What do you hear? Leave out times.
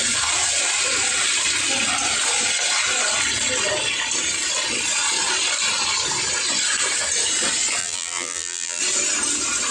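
Chicken pieces sizzling in hot oil in a steel kadai, stirred with a metal spatula that scrapes and clicks against the pan now and then.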